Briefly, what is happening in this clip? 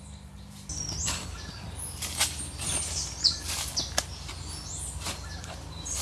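A shovel digging into dry soil.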